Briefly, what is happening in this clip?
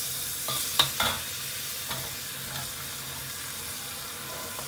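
Stir-frying in a black steel wok: minced pork and dried prawns sizzle with a steady hiss while a metal spatula scrapes and strikes the wok in irregular sharp taps.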